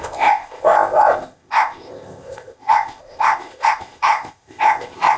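Dog barking in a rapid series, about two barks a second, with a short break about two seconds in: alert barking at something outside.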